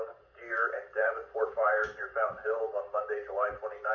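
Speech from a two-way radio's speaker: an AnyTone 578 manpack receiving a net control operator reading a situational awareness report, the voice thin and tinny.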